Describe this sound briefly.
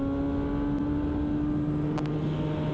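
Onboard sound of a Yamaha R6's four-cylinder engine at track speed. Its pitch climbs and falls smoothly as the rider works the throttle.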